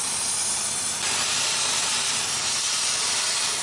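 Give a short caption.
A gas cutting torch hisses steadily as it cuts through the steel engine mounting of a CAT D8 bulldozer.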